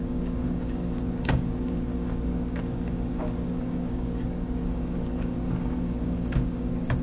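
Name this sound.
plastic clips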